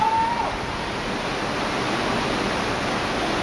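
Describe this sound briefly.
Tsunami floodwater rushing through a street in a steady, loud torrent.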